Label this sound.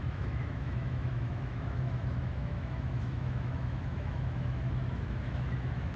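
engine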